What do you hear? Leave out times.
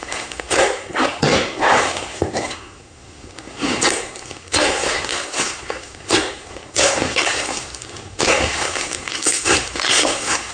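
Glossy slime being squeezed, stretched and poked by hand, giving clusters of sharp sticky pops and crackles with short quiet pauses between handfuls.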